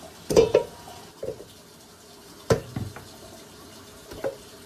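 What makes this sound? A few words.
tap water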